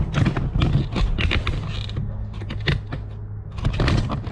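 Handling noise: a rapid run of clicks, knocks and rustles as the camera is picked up, moved and set down. The clicks come thickest in the first two seconds and again around four seconds in.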